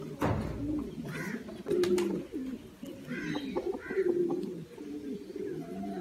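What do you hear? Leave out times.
Fancy pigeons cooing over and over, the low coos of several birds overlapping, with two dull bumps.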